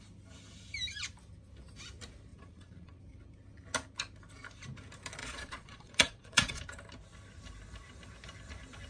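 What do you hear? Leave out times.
Plastic parts of a CHIBA Peel S katsuramuki peeler being handled while the holder is exchanged.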